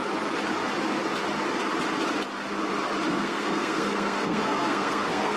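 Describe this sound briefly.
Heavy Hino diesel trucks running as they crawl over a wet, broken road.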